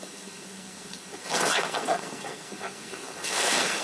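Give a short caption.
A West Highland Terrier and a person's hand scuffling on carpet in play: three brief soft rustles.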